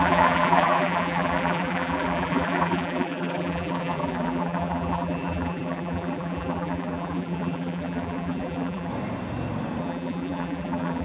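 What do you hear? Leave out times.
Bell Boeing CMV-22B Osprey tiltrotor in flight, its proprotors and twin turboshaft engines making a steady rumbling drone that slowly fades and loses its highs as it flies away.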